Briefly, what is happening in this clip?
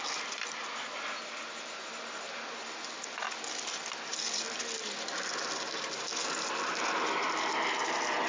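An aircraft passing overhead.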